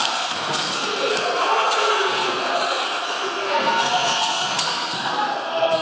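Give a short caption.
Basketball being dribbled on a hardwood court during live play, with voices calling out and echoing around a sports hall.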